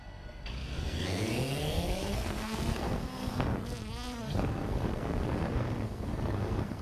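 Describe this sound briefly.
DJI Phantom 2 quadcopter's motors and propellers, idling on the ground.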